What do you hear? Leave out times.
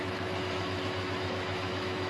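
Petrol pump at a fuel dispenser running while petrol is pumped into a scooter's tank.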